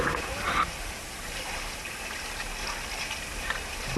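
Wind on the microphone and sea noise aboard a small outrigger fishing boat, with a few sharp knocks in the first second and a low thud near the end, from the pole and handline being handled.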